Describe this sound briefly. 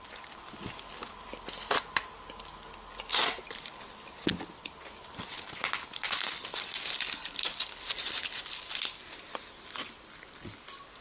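Close-up eating sounds: crisp lettuce leaves rustling and crunching as they are handled and bitten, with wet chewing in between.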